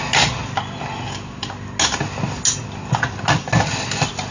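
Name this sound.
clicks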